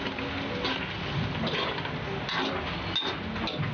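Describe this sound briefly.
Meat and tomato sauce sizzling and bubbling in a hot metal wok, a steady crackling hiss, with scattered clicks and scrapes of a spatula in the pan and a low hum that comes and goes.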